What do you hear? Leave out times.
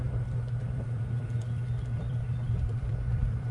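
Wood fire burning with open flames in a small kettle grill, with a few faint crackles over a steady low rumble and hum.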